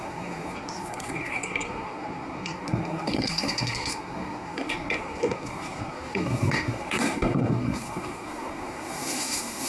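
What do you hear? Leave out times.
Cornflakes pouring from a plastic cereal container into a ceramic bowl.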